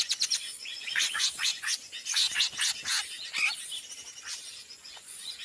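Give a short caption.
Bird-luring recording of agitated drongo (srigunting) calls: dense, overlapping rapid chirps and whistles, with now and then a lower curved whistle, running on without pause.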